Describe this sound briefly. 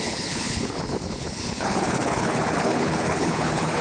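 Coast Guard MH-60T Jayhawk helicopter running on the ramp, its turbines and turning rotor making a continuous mechanical sound. The sound jumps in loudness and character several times, where the shots are cut together.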